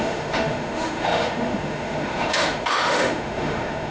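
A few short scrapes and soft knocks, the two loudest about two and a half and three seconds in: handling noise as a small dog is set onto the plastic pan of a pet scale.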